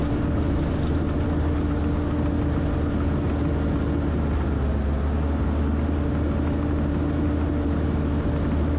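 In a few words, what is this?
diesel engine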